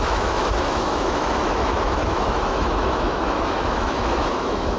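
Wind buffeting the microphone with a fluttering low rumble, over the steady wash of ocean surf on the beach.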